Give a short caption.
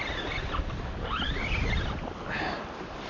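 Wind rumbling on the microphone over small waves washing up onto a sandy shore.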